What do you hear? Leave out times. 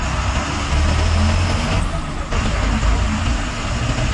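Bus engine running with a steady low drone and road noise inside the driver's cab.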